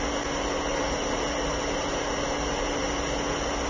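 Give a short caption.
Butane soldering iron hissing steadily as its hot tip heats a twisted copper wire splice, with a faint low hum under the hiss.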